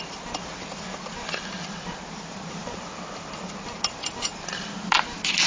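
Willcox & Gibbs hand-crank sewing machine being turned by its crank wheel, the mechanism ticking softly. A sharp click about five seconds in, then rustling handling noise near the end.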